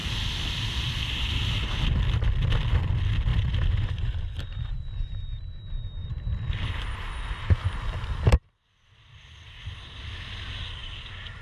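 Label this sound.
wind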